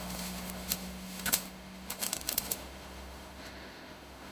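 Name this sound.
clicks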